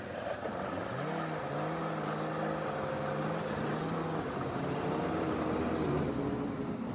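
Sherp amphibious ATV's diesel engine running as the vehicle drives up, its pitch rising about a second in and then holding steady, growing louder as it approaches.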